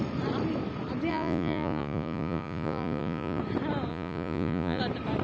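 Wind buffeting the microphone of a phone carried on a moving scooter, over the steady noise of the scooter and the road. A voice is heard briefly now and then.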